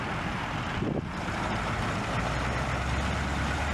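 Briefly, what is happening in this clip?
The 1984 Ford F800 truck's Caterpillar 3208 V8 diesel engine running.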